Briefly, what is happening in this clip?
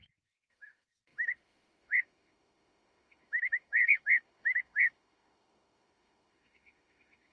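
European bee-eaters calling.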